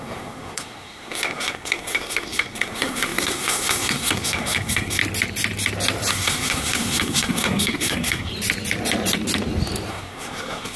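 Pump spray bottle of Parkay butter spray being pumped rapidly over chicken wings, a fast, even run of short spritzing clicks, about five or six a second, for some seven seconds, basting the wings on the grill.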